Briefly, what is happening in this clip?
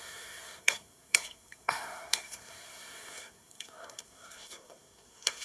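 A person eating ramen close to the microphone: a string of sharp irregular clicks with short soft noisy stretches between.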